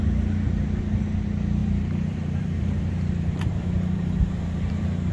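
Heavy truck's diesel engine idling steadily, with a faint click about three seconds in.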